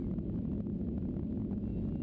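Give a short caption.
Boeing 737-800 decelerating on the runway after touchdown, heard from inside the cabin over the wing: a loud, steady roar of the engines mixed with the rumble of the wheels on the runway.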